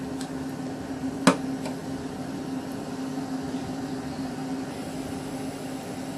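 Palm sugar syrup boiling in a small stainless-steel saucepan on an electric hob, over a steady low hum. The stirring spatula knocks sharply against the pan once, about one and a half seconds in.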